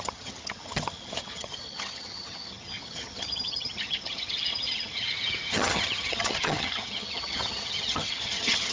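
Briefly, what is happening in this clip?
Rustling and crunching in dry plant litter, with several sharp snaps or knocks spread through.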